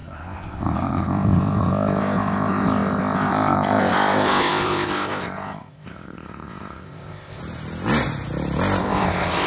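Dirt bike engines revving hard, their pitch rising and falling as the throttle is worked. The sound breaks off suddenly about five and a half seconds in, then another dirt bike engine builds up and passes close near the end.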